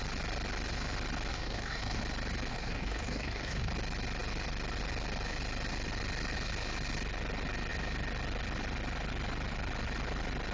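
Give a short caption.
Helicopter in flight, heard from inside the cabin: a steady, even drone of rotor and engine with a few faint high steady tones running through it.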